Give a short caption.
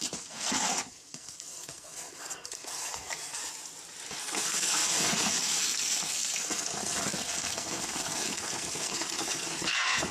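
Cardboard shipping box and egg-crate packing rustling and scraping under handling, with many small clicks.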